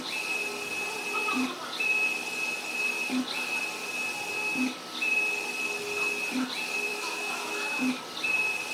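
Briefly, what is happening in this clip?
Large-format flex banner printer printing: its print-head carriage runs back and forth with a steady high whine.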